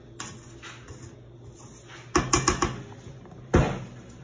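A spatula scraping and tapping against a stainless steel stand-mixer bowl: a few soft scrapes, then a quick run of four or five sharp knocks, then one louder knock near the end. The mixer is not running.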